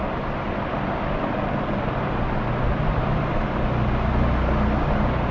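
Steady background noise with a low mechanical hum that swells from about one and a half seconds in and eases off near the end.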